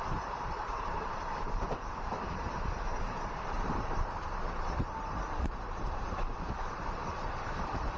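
Passenger train running at speed, heard from inside the coach: a steady rumble of wheels on the rails with frequent short knocks, and wind noise on the microphone.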